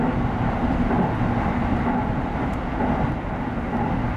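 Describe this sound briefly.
Tsukuba Express commuter train heard from inside its rear cab while running on an elevated track: a steady rumble of wheels on rail with a constant hum.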